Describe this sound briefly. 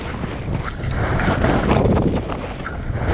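Wind buffeting an action camera's microphone: a loud, gusty rumble that rises and falls throughout.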